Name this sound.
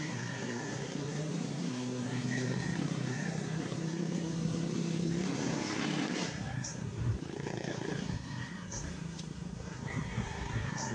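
rooster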